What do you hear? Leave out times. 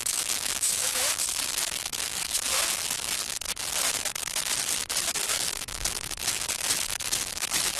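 Steady crackling hiss, dense with small clicks and strongest in the high range, with faint voices underneath.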